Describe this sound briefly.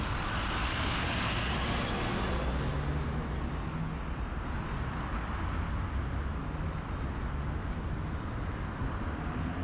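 Road traffic at a city intersection: cars and a bus driving past close by.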